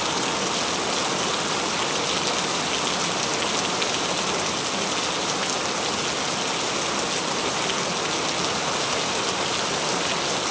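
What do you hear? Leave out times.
Steady rain, used as a background ambience track: an even hiss of falling rain that holds the same strength throughout.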